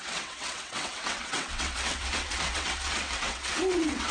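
A gallon zipper bag of ice and salt, with a smaller bag of ice-cream mix inside, shaken hard by hand: ice rattling and plastic crinkling in a quick rhythm of several shakes a second, as the mix is frozen into ice cream. A brief falling vocal sound comes near the end.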